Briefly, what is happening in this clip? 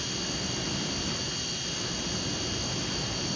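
Jet engine running steadily, its exhaust flame blasting into a burning pickup truck: a loud, even rush with steady high whining tones held over it.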